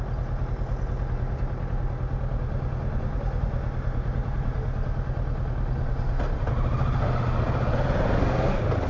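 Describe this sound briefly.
Kawasaki Versys 650 parallel-twin engine running steadily at low speed in traffic, with road and wind noise on the bike-mounted microphone.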